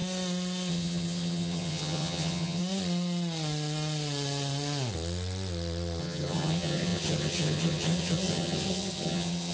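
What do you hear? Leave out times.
Two-stroke chainsaw cutting into a stump at ground level. The engine is held at high revs, its pitch sagging and recovering as the chain bites.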